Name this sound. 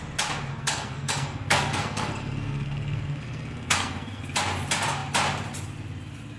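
knocking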